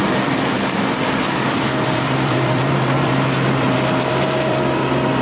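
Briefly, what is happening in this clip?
A Mecalac carrier's diesel engine running under load, driving a Herder hydraulic flail mower head whose spinning rotor whirs and shreds grass and brush, a steady low hum under a loud hiss of cutting.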